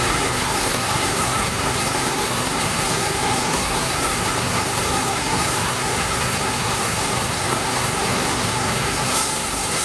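Homemade band sawmill running, its small engine holding a steady speed.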